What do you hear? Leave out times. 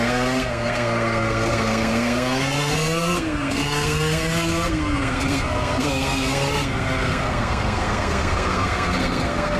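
Dirt bike engine running while being ridden, the revs rising and falling several times.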